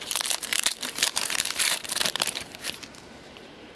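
Trading card pack wrapper crinkling and rustling as the cards are pulled out and handled, with quick crackles that die down after about three seconds.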